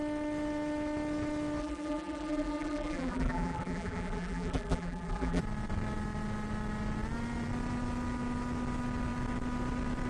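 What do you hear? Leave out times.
AXN Floater-Jet's electric motor and propeller running with a steady whine.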